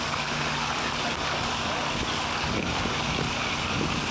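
Steady rush of water splashing down from a large tiered fountain into its basin.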